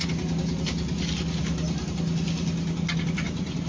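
An engine idling steadily with a low, even hum, with a few light clicks scattered over it.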